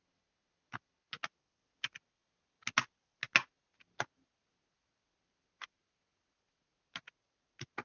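Scattered computer keyboard clicks, single taps and quick pairs at irregular intervals, picked up through a video-call microphone.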